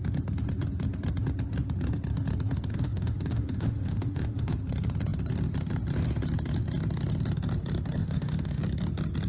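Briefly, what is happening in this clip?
Nitrous-fed Pat Musi V8 of a Pro Mod drag car idling loudly through open zoomie headers, a fast, choppy rumble.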